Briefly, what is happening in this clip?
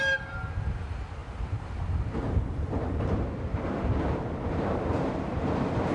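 JR Hokkaido KiHa 283 series diesel express train running past over a steel girder bridge.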